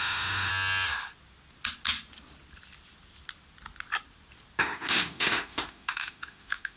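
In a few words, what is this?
hair clipper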